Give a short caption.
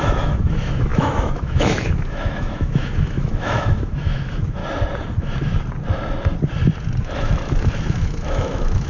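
Mountain bike rolling over a rough dirt singletrack: a continuous rattle and clatter of the bike and its tyres over roots and rocks.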